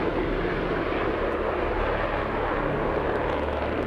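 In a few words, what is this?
jet engine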